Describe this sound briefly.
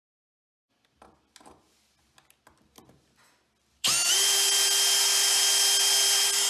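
Power drill driving the screws of an old brass deadbolt's thumb-turn plate to take the lock off.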